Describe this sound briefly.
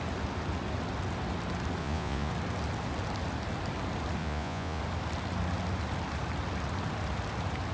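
Steady rain and running water, with a low steady hum underneath.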